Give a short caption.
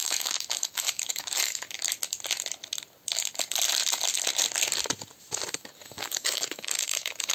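Crinkly plastic blind-bag wrapper being crinkled and torn open by hand, in irregular crackling bursts with brief pauses.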